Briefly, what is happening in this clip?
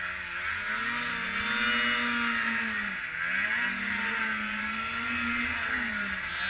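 Snowmobile engine revving high while riding through deep snow.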